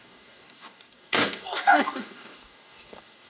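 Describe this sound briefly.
A single sharp bang.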